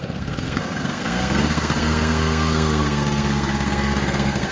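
A motor vehicle's engine running nearby over a low steady hum. It swells up about a second in, holds a steady note for a few seconds, then eases off near the end.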